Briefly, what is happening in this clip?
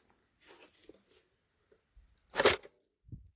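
Footsteps crunching on dry, grassy dirt, soft and uneven.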